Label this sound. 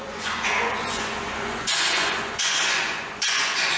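knock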